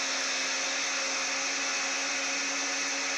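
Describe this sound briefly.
Countertop blender motor running at a steady high speed, churning yogurt and sliced mango.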